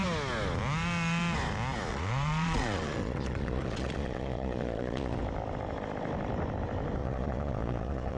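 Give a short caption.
Chainsaw revved in short bursts.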